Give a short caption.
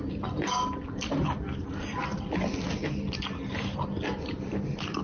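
Close-miked eating sounds.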